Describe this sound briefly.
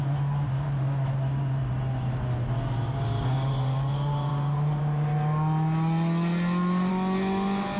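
Race car's engine heard from inside the cockpit, under hard throttle.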